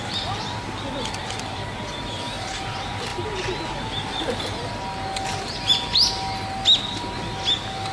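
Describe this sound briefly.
Small birds chirping: short, high chirps repeated again and again.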